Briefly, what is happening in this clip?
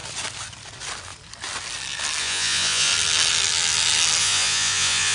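Footsteps rustling through dry leaf litter.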